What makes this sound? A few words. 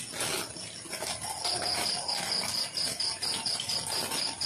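insect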